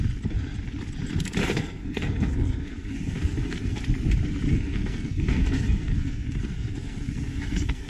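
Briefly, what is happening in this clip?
Mountain bike riding over a dry, rocky dirt trail: a steady rumble of wind on the microphone, with tyres crunching and the bike rattling and clicking over rocks.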